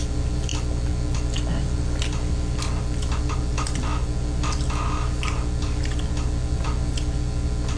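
Scattered soft clicks and ticks at an uneven pace over a steady low hum.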